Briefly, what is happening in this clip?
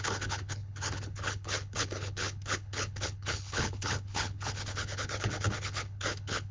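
Hand sanding of carved cottonwood bark with a small piece of sandpaper.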